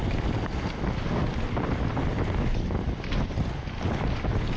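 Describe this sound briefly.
Wind rushing over a chest-mounted action camera's microphone on a fast mountain bike descent, mixed with the tyres rolling over dirt and the Trek Slash rattling over bumps.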